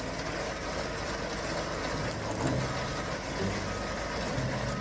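Diesel engines of a concrete mixer truck and a wheel loader running at a work site, with a reversing alarm beeping about once a second from around the middle.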